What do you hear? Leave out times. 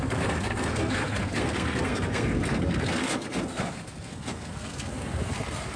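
Diesel farm tractors pulling steel trolleys driving past on a rough dirt road: engines running, with the trolleys clattering and rattling over the bumps.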